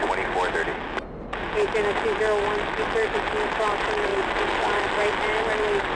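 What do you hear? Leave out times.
Air traffic control radio chatter.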